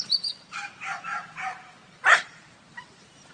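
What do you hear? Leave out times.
American Pit Bull Terriers barking in repeated short bursts, with quiet gaps between runs.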